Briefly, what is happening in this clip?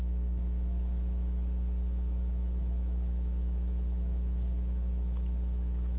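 Steady electrical hum.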